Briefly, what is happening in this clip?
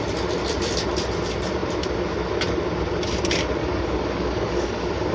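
A steady hum.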